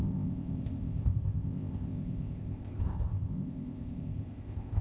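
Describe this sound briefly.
A 5.3-litre LS V8 breathing through homemade equal-length tri-Y style headers, heard from inside the car's cabin while driving, its engine note rising and falling in several swells as the throttle is worked.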